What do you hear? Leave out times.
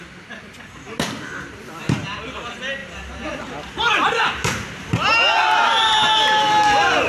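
Volleyball rally: several sharp hits of hands on the ball.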